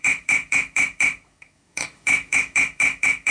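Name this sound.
chasing hammer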